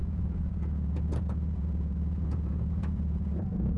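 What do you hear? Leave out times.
Porsche 997 GT2's twin-turbo flat-six engine heard from inside the cockpit.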